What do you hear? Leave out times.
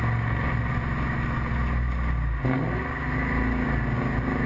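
Ford Mustang Mach 1's 4.6-litre V8 through SLP long-tube headers, a BBK catted H-pipe and an SLP Loudmouth II cat-back, heard right at the rear bumper.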